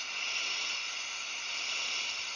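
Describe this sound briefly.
Hand torch flame hissing steadily as it heats a copper refrigerant line joint for silver soldering.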